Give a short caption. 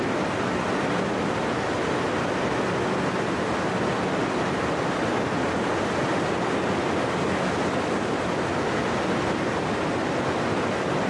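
Steady rushing of a fast river blended with the rolling rumble of a long CP coal train's hopper cars passing along the far bank.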